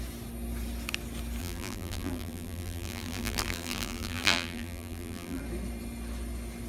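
Steady low hum with faint handling noise: a few small clicks and paper crinkles as a wrap sandwich is handled over its paper wrapper, and one louder rustle about four seconds in.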